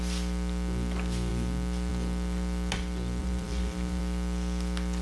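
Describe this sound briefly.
Steady electrical mains hum with a stack of evenly spaced harmonics.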